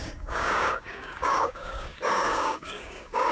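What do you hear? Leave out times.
A rock climber breathing hard under exertion on a strenuous route.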